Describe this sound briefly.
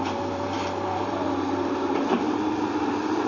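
Komatsu PC220 hydraulic excavator's diesel engine running under working load, a steady drone with a hydraulic whine that holds and shifts in pitch as the arm reaches out and draws back. A few sharp clicks break through it.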